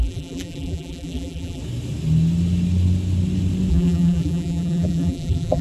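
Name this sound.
motor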